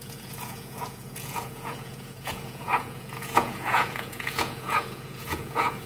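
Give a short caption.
Chef's knife chopping lettuce on a plastic cutting board.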